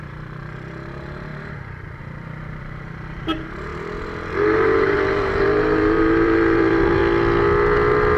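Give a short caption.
Tuned Yamaha scooter engine, fitted with a big-valve head and racing cam, opened to full throttle.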